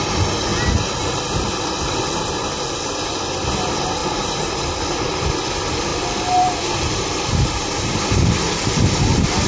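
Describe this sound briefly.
Double-headed steam train of an AC16 and a PB15 locomotive rolling slowly past, with a steady hiss of steam.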